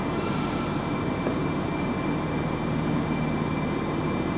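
Railway station platform ambience: a steady hum and rumble from trains and station equipment, with a low steady tone that fades out about four seconds in.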